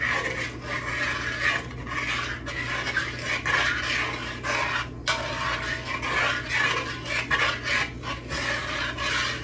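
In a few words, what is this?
spoon stirring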